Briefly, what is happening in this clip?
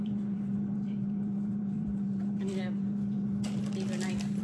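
Knife peeling the skin off a jicama, with repeated short scraping strokes, over a steady low hum.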